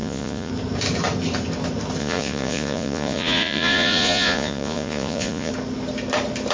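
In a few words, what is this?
goat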